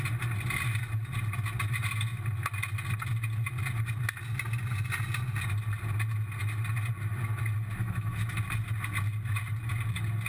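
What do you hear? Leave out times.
Rally car's engine running hard at speed, heard from inside the stripped cabin as a loud, steady drone with gravel and road noise from the tyres.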